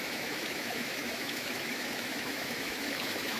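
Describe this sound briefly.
Shallow river water flowing with a steady, even rush.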